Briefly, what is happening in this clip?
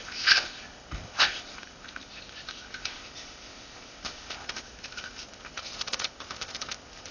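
Handling noise from a Mercedes W126 speedometer gauge being picked up and turned over in the hands: scattered light scrapes and clicks of its plastic housing.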